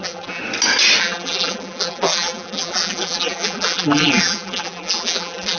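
A metal spoon clinking and scraping against a stainless steel bowl while eating. There are sharp clinks at the start and about half a second in, then lighter clicks and scrapes.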